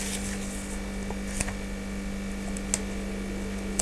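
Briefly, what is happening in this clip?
Dry orchid roots and papery leaf sheaths rustling and crackling as they are picked at and pulled off by hand, with scattered sharp clicks, over a steady low hum.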